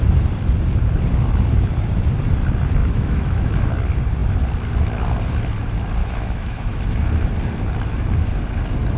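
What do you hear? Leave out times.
Super Puma twin-turbine helicopter's rotor and turbines running close by, a dense steady rumble.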